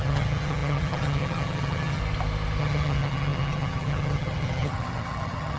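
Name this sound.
crane engine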